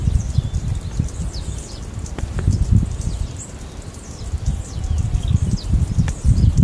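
Open-field ambience: a low, uneven rumble on the microphone with faint, scattered short high-pitched chirps and a few small clicks.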